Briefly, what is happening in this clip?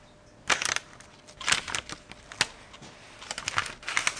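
Close-up kitchen handling sounds of food preparation: clusters of crinkling, rustling and light clinks from ingredients, packaging and utensils.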